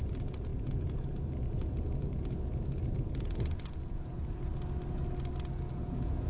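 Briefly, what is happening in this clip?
Inside the cabin of a Mitsubishi Fuso Aero Ace highway coach cruising on the expressway: a steady low diesel engine drone with road and tyre noise. The engine note shifts a couple of times.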